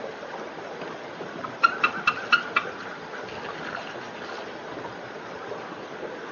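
Bald eagle calling: a quick run of about five short, high piping notes about two seconds in, over a steady background hiss.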